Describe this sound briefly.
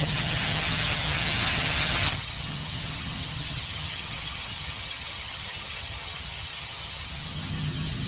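Thunderstorm.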